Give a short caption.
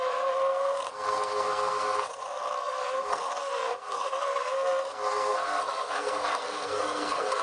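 Wood lathe running while a hand-held turning tool cuts into the spinning wood blank: a steady scraping hiss of the cut over the lathe's motor whine.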